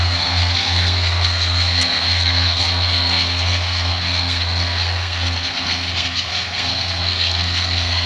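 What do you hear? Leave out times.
Diesel engines of a John Deere 6930 and a New Holland TS135 tractor working under load while ploughing, a steady low rumble heard at a distance. A thin steady high tone runs alongside.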